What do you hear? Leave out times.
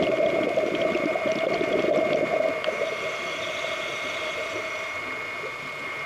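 Scuba diver's exhaled bubbles gurgling out of the regulator, heard underwater.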